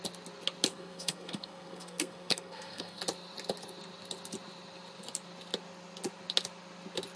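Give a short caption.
Many quick, irregular clicks and taps of small hand tools on a phone during an iPhone back-glass repair, over a steady electrical hum from bench equipment.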